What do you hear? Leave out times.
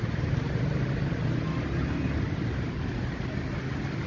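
Heavy monsoon rain falling on a flooded street while traffic passes: the hum of auto-rickshaw and motorcycle engines and tyres swishing through standing water under a steady rain hiss.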